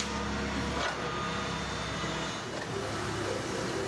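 FICEP CNC Angle Master hydraulic angle-iron punching line running as it feeds and punches the material. Its steady hum is broken by two sharp metallic knocks, one near the start and one about a second in, after which the noise turns rougher.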